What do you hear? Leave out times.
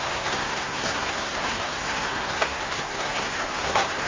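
Steady, fairly heavy rain, with many separate close drop hits ticking through the even hiss.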